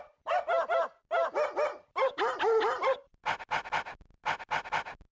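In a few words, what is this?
dog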